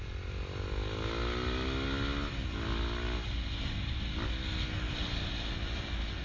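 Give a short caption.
Honda CRF250L's single-cylinder four-stroke engine under way, its pitch climbing and falling again and again as the throttle is opened and rolled off, with several sudden drops in pitch. A low rush of wind sits under the engine.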